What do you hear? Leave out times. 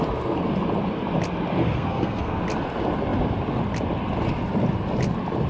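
Wind buffeting the microphone over choppy open water, a rough, gusting rumble.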